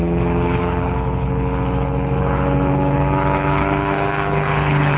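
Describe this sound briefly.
Zlín Z 526 single-engine propeller aircraft flying aerobatics, its engine and propeller droning steadily.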